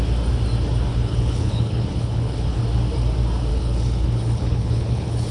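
Steady low hum inside a Tokyo Metro 08 series commuter train car standing at a station platform.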